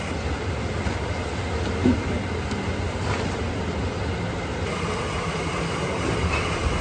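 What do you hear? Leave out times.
Steady low mechanical rumble and hum of a working roti shop, its electric pedestal fans and machinery running.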